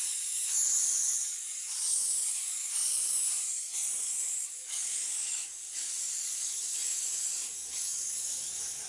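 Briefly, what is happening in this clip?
Narrow-gauge steam locomotive letting off steam.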